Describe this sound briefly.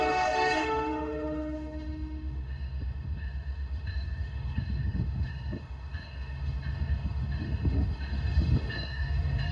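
Canadian Pacific diesel locomotive sounding its multi-note air horn for a grade crossing: a short blast.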